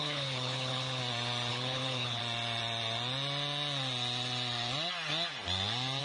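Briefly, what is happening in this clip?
Husqvarna 395 XP 94 cc two-stroke chainsaw running at full throttle, cutting through a trembesi (rain tree) log. The engine note sags and recovers again and again as the chain bites into the wood.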